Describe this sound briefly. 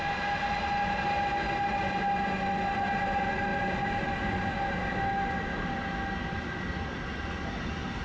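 A train moving through a station: a continuous rumble of wheels on rail.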